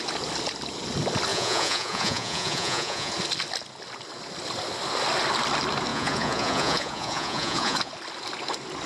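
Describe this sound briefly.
Steady rush of rainwater flowing at a leaf-blocked roadside drain.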